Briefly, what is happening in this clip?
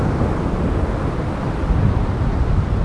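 Heavy storm surf on the Lake Michigan shore.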